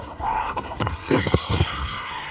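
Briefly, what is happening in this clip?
A two-month-old baby crying in short, repeated cries that come one after another, each rising and falling in pitch.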